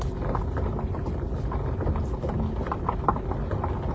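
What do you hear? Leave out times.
Car driving slowly on a gravel dirt road, heard from inside the cabin: a steady low engine and road rumble with scattered clicks of gravel under the tyres.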